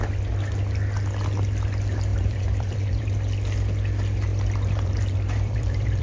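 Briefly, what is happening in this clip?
Steady trickle and splash of water running into a garden koi pond, with a low steady hum underneath.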